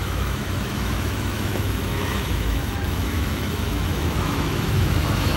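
IAI RCP2-RA6C rod-type electric actuator, a stepper-motor ROBO Cylinder, running under pendant control: a steady low hum with a faint, thin high whine over it.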